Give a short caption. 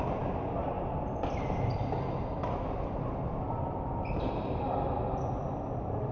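Badminton doubles rally.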